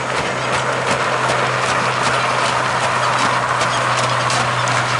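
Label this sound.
horse and carriage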